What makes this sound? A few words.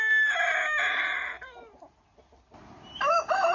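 rooster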